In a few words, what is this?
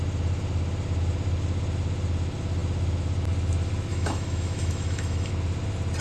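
hum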